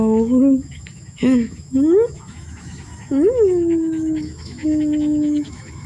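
A woman's voice in long, drawn-out cooing calls without words: a held, slightly falling "uwa", a short call, a quick rising one, one that swoops up and down and is held, and a flat held tone near the end.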